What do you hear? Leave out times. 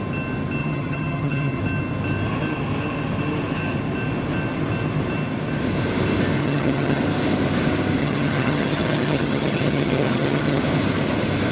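A freight train rolling past at speed.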